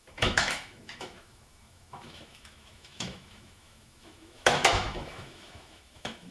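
A door being handled: a series of clunks and knocks, the loudest a double thud about five seconds in.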